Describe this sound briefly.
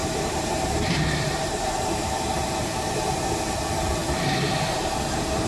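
Narrow-gauge steam locomotive running slowly, heard from the top of its boiler.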